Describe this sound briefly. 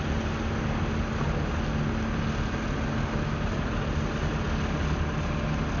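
Heavy marine engine of a landing craft running steadily as the craft is docked, with a constant low hum over a dense rumble.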